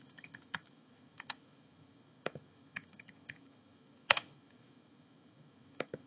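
Computer keyboard keystrokes, sparse and irregular, coming in small clusters with pauses between; the sharpest click is about four seconds in.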